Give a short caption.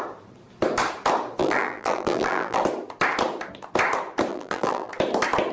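A small group of men slow-clapping.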